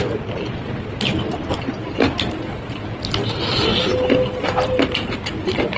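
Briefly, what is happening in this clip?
Close-miked eating by hand: wet, sticky clicks and squishes of fingers mixing rice with curry, along with chewing and biting. The clicks are scattered throughout.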